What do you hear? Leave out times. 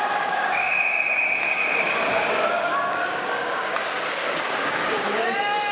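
Shouts and calls of voices echoing around an ice hockey rink.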